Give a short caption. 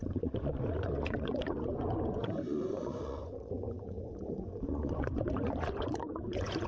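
Scuba diver breathing through a regulator underwater: a short hiss on each inhale a few times, and between them the gurgling, crackling rumble of exhaled bubbles.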